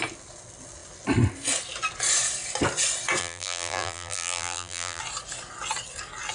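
Metal ladle stirring a watery tomato curry base in a pressure cooker, scraping and knocking against the pot in irregular strokes, while the hot liquid bubbles and sizzles.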